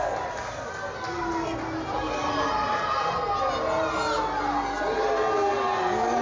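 Wrestling crowd shouting and cheering, many voices calling out over one another without a break.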